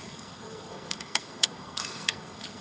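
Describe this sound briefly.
Two metal spatulas scraping and clacking on a flat-top steel griddle as corn kernels and melted cheese are tossed, over a steady sizzle. The clacks come as irregular sharp clicks, with a few longer scrapes.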